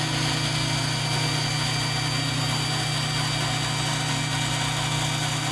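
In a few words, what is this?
band saw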